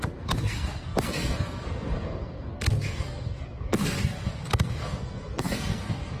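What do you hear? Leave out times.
Fireworks display: aerial shells launching and bursting, a string of sharp bangs, some in quick rapid-fire clusters, over a continuous low rumble.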